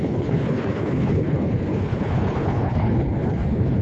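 Jet airliner engine noise, a steady low rumble, mixed with wind buffeting the microphone.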